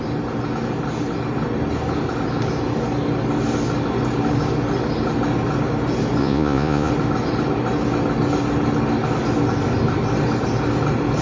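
Bread dough being kneaded by hand on a floured tile surface: soft dull pushes and slaps at a steady pace, under a steady machine-like hum that carries a couple of low tones.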